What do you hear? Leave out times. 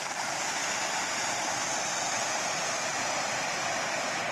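Mountain stream rushing over rocks and shallow ledges in small rapids: a steady, unbroken rush of water.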